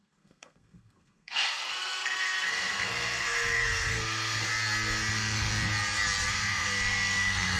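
Cordless angle grinder starting about one and a half seconds in with a quick spin-up, then running steadily with a high whine as it cuts lengthwise through the PVC sleeve corroded onto a steel axle.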